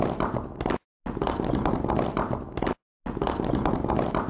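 A pile of blocks falling and clattering, many quick knocks tumbling over one another, in three runs broken by two brief silences where it cuts off abruptly.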